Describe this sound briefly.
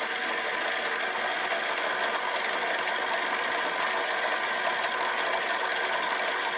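Milling machine running an end mill through an aluminum block, a steady machine whine with many tones.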